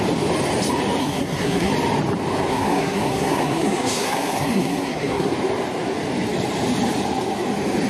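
Passenger train coaches passing close by at speed: a loud, steady rush and rattle of wheels on the rails. It fades away near the end as the last coach clears.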